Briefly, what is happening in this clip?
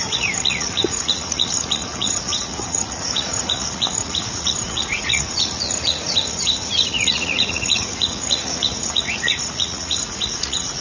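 Outdoor pond-side ambience.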